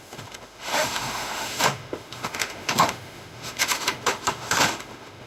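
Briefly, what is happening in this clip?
Cardboard box and clear plastic blister tray of a Hot Wheels five-car pack being opened and handled: a run of sharp plastic clicks and crackles.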